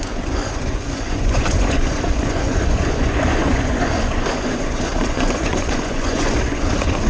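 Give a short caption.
Mountain bike rolling fast downhill over a rocky dirt singletrack: tyres crunching over gravel and stones, with the bike rattling and knocking over bumps.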